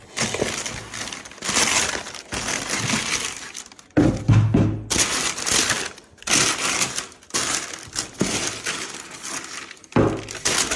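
Tissue paper crinkling and rustling in repeated bursts as it is handled inside a cardboard shoebox, with two heavier thuds from handling the box, one near the middle and one near the end.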